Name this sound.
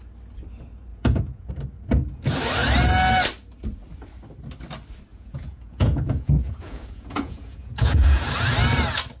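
power drill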